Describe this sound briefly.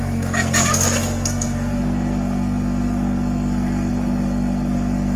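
Hitachi ZX33U mini excavator's diesel engine running steadily as the arm and bucket work.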